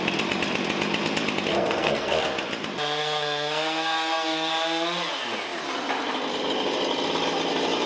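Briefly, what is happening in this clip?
Husqvarna Rancher 460 two-stroke chainsaw running at high revs just after a pull start.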